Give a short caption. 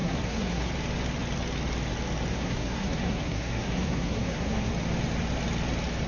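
Vintage piston-engine warbird in steady cruise, heard from inside its cockpit: a loud, unchanging engine drone with a low hum of steady tones under a thick rush of wind noise.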